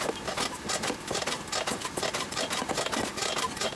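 Hands kneading pasta dough in a stainless steel bowl: a faint, irregular run of small sticky clicks and taps as the dough is pressed and folded against the bowl.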